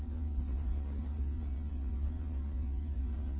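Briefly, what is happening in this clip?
Steady electrical mains hum, a low buzz with a few fixed tones and no other sound standing out.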